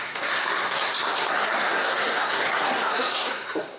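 Audience applauding, a dense run of many hands clapping that cuts off abruptly near the end.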